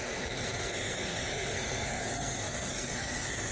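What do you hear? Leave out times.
Compressed air hissing steadily out of a loose air hose between two passenger rail carriages: an air leak from the disconnected hose coupling.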